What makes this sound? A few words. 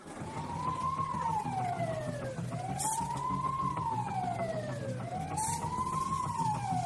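siren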